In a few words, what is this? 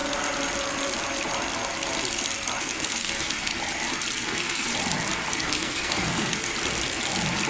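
faucet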